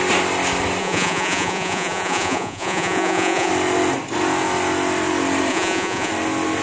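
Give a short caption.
Backpack disinfectant sprayer running steadily, a constant motor hum with the hiss of the spray.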